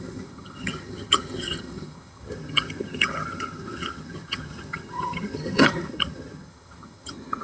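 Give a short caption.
A person chewing a mouthful of chicken and rice close up, with many small wet mouth clicks and smacks.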